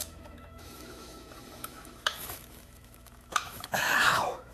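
Hand tools and parts handled in a workshop: a few sharp clicks, then a loud scraping rasp that falls in pitch about four seconds in.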